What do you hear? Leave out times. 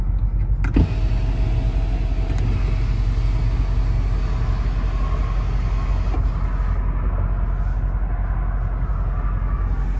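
2024 Mercedes-AMG G63's 4.0-litre biturbo V8 running steadily with a low rumble.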